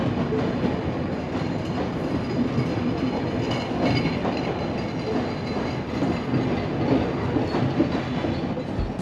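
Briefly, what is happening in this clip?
Bangladesh Railway intercity passenger coaches rolling past, a steady noise of wheels on rail with irregular clatter.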